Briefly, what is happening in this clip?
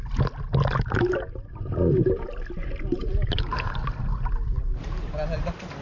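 Muffled, rumbling sound of a camera's microphone underwater in shallow water, with irregular knocks and thumps as the net and the men move nearby.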